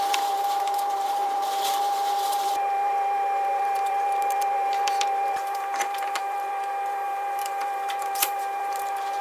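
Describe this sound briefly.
A steady machine hum with a clear pitch.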